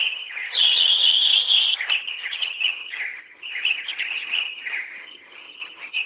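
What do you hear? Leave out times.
Small birds chirping and twittering in quick, high calls.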